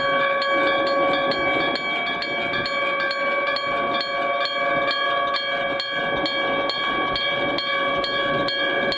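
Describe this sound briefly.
Iron electric gong bell of a railway level crossing ringing continuously, its hammer striking rapidly and evenly to give several overlapping ringing tones, signalling that the crossing is active for an approaching train.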